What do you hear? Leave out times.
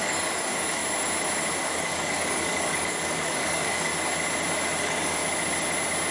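CNC lathe turning a brass part under flood coolant: a steady hiss of coolant spray over the running spindle and the cutting tool.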